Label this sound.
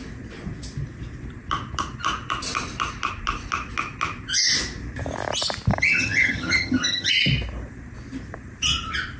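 lovebird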